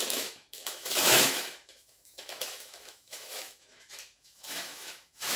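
Brown paper bag being opened by hand: crinkling and rustling paper in several bursts, the loudest a little over a second in.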